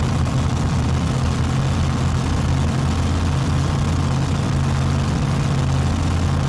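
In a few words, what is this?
tractor engine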